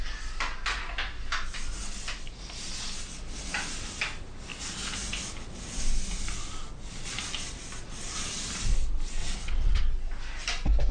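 Small paint roller run back and forth through wet paint on a wooden cabinet top: a rubbing swish that swells and fades with each stroke, with a few low bumps. The strokes stop just before the end.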